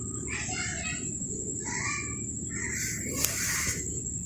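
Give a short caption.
Sewing machine running steadily as it stitches an elastic waistband, with birds chirping in short repeated calls over it.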